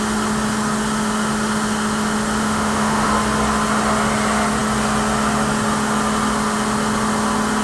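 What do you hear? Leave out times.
ATOM delta 3D printer humming steadily at a low pitch.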